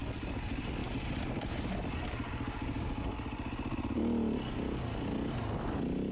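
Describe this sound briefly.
Beta RR 450 enduro dirt bike's single-cylinder four-stroke engine running while riding, its pitch rising and falling with the throttle.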